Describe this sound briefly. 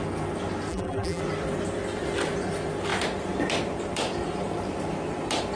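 Steady hum and trickling water of a saltwater reef aquarium's circulation.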